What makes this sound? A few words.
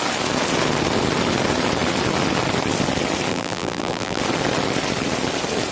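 rain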